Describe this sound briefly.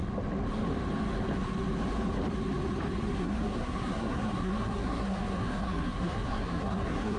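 Loud, steady wind rush buffeting a Garmin VIRB action camera's microphone on a road bike at criterium racing speed, with tyre and drivetrain noise underneath.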